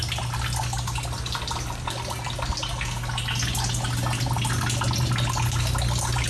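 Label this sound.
running water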